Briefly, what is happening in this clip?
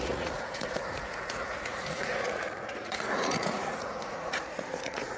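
Skateboard wheels rolling over concrete with a steady rough rumble, and a few sharp clacks of the board.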